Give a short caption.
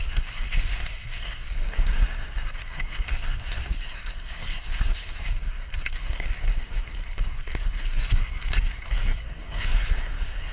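Downhill mountain bike ridden fast down a dirt forest trail, heard from a camera on the rider: tyres rolling over dirt and leaves, the bike rattling and knocking over bumps, and wind rumbling on the microphone.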